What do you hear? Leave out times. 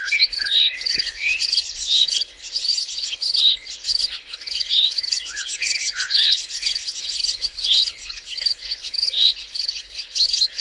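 Crickets chirping in a steady, even pulse, with many small birds calling over them in quick falling chirps that come thickest in several flurries.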